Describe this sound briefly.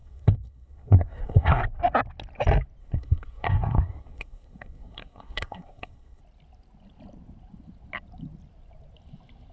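Underwater sound through a submerged camera: a steady muffled hum of the water with scattered sharp knocks and bubbling bursts.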